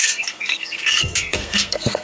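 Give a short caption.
Gravel and dry mix clinking and rattling in a small tin bucket.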